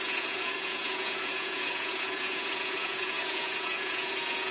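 Cordless drill running steadily as it turns a mini lathe's cross-slide feed screw, with the lathe running and its spinning fly cutter taking a light finishing cut.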